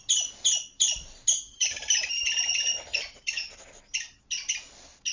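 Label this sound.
marker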